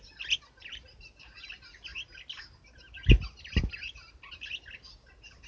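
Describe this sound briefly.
Pet budgerigars and a lovebird chattering and chirping.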